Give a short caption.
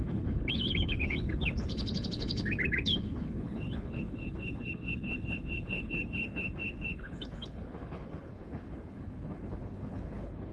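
A steady low rumble like a train running.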